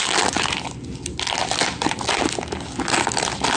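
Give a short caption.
Wrapper of a 2018 Topps baseball card hobby pack crinkling as it is torn open by hand and the cards are pulled out.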